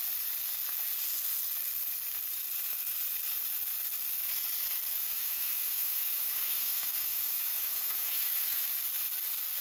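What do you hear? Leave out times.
Thin slices of wagyu beef sizzling steadily as they sear in a hot frying pan on a gas camping stove.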